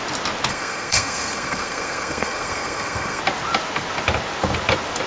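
Screwdriver turning a small screw into the metal bracket that holds the optical pickup's guide rod: one sharp click about half a second in, then a run of faint small clicks and ticks of the tool on the screw and metal parts.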